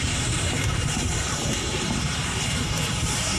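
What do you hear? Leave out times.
Steam locomotive approaching under heavy load with a passenger train, working hard with a steady exhaust sound.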